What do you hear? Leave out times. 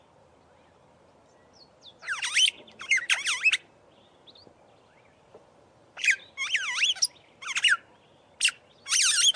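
Starling of the genus Aplonis calling: short, sharp, high-pitched notes given in quick bursts of two to five.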